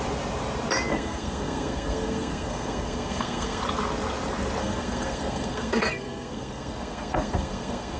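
Brewed coffee poured from a tin can into a porcelain teacup, with sharp clinks of metal and china: one about a second in, a double one about six seconds in, and another shortly after.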